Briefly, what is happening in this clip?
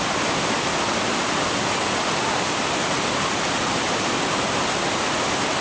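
The Devil's Throat cascades of Iguazu Falls: a steady, unbroken rush of falling water, an even noise across the whole range with no change in level.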